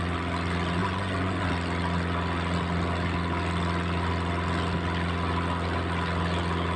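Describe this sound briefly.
Nissan TD27 four-cylinder diesel engine driving a wooden river boat under way at speed.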